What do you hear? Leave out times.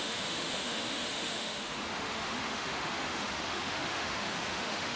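Indian Creek Falls cascading down a sloping rock face into a wide pool: a steady rush of falling water.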